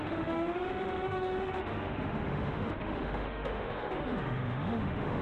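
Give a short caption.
FPV quadcopter's electric motors whining, the pitch rising and falling with the throttle.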